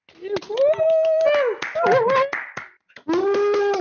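A few people cheering with long, high whoops while hands clap in a small scattered applause, with a laugh about two and a half seconds in.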